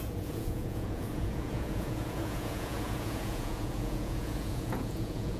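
Steady hum and rushing background noise in a small eatery, such as ventilation or refrigeration equipment, with a faint tick near the start and another near the end.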